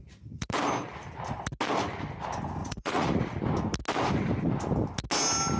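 Pistol fired five times, about a second apart, at steel plate targets, each shot followed by an echo. After the last shot a struck steel plate rings briefly.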